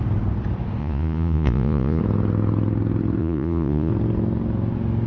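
Vehicle traffic crossing the bridge overhead: a steady low engine drone, with one sharp click about one and a half seconds in.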